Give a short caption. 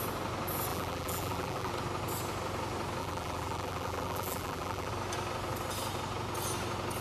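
Forklift engine running steadily while it holds a heavy load at a container door.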